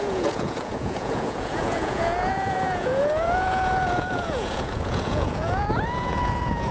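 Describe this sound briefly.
Steady rushing, scraping noise of a ride down a snow slide run.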